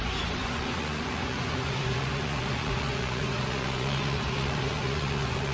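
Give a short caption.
Mercedes-Benz garbage truck's diesel engine running while parked.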